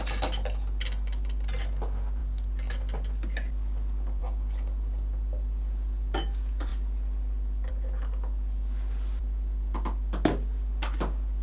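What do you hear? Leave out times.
Toy kitchen pieces handled: a small metal toy frying pan, plastic toy food and plastic utensils clinking and clattering.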